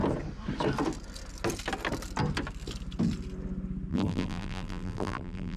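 Hollow knocks and clunks in a small aluminium boat, about six sharp strikes roughly a second apart, over a steady low drone.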